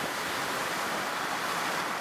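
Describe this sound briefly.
Steady rush of wind and road noise through the open window of a moving vehicle, with strong storm winds buffeting the microphone.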